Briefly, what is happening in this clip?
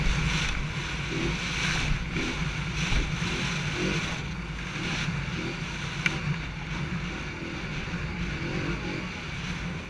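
ATV engine running with the throttle rising and falling.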